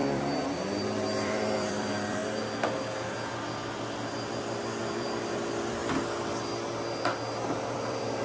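Upright vacuum cleaner running over carpet, its motor hum shifting in tone about a second in and then holding steady. A few sharp crunches of debris being sucked up cut through it, the loudest near the end.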